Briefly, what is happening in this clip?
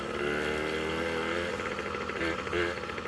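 Small motorcycle engine running under way.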